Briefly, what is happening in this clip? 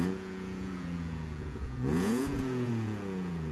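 1998 BMW 328i (E36) inline-six running through a newly fitted Remus aftermarket exhaust: idling.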